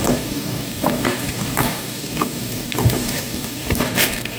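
Green glitter slime squeezed and poked by hands, giving irregular sticky clicks and squelchy pops.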